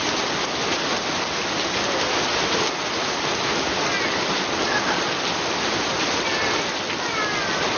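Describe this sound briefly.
Steady, heavy rainfall.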